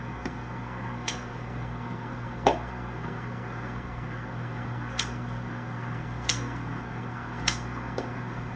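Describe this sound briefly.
Kitchen scissors snipping kimchi in a bowl.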